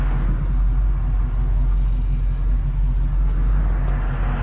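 1970 Chevrolet C-10's 350 V8, with headers and Flowmaster-style dual exhaust, running with a steady low exhaust note heard from inside the cab. Tyre and road noise swells near the start and again near the end.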